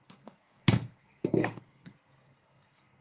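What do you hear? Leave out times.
Steel claw hammer striking the joints of a small teak wood stool frame.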